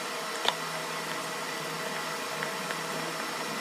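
Steady hiss with a faint hum running under it, and one short, sharp click just under a second in.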